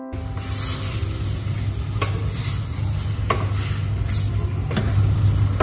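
A spoon stirring chicken pieces in a stainless steel pan over a sizzle, with a few short clinks and scrapes of the spoon against the pan.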